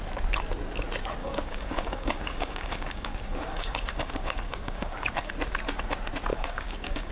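Close-miked mouth sounds of someone eating soft cream cake: many small, irregular wet clicks and smacks of chewing, with a metal spoon scraping the plate now and then.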